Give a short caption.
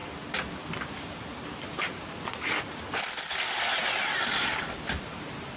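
Scattered clicks and knocks from handling a rotary hammer drill with its long masonry bit sitting in a hole in a concrete block, the drill not hammering.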